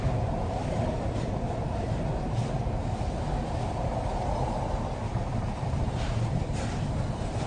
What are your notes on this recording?
Freight Train from Adelaide, South Australia heading to Melbourne, Victoria. This particular train was about 1,300 metres long. Recorded with two Schoeps CCM4Lg in ORTF configuration inside a Schoeps/Rycote stereo blimp directly into a Sound Devices 702 recorder. Recorded at 20:30 on 19 March 2010